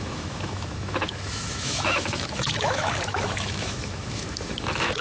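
Kayak paddle in the water: a cluster of splashes about two seconds in and another near the end.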